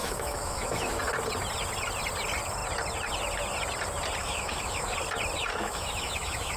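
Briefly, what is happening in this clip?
A plastic bucket waterer being handled: its lid is pressed on.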